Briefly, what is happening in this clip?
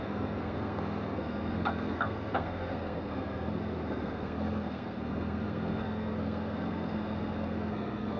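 1997 Lexus LX450's 4.5-litre straight-six running steadily at a slow crawl through shallow river water over rock. A few sharp knocks come through along the way.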